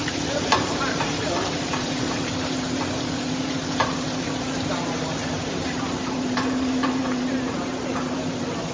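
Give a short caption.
Krah spiral-wound plastic pipe production line running: a steady motor hum under a hiss, with scattered sharp clicks.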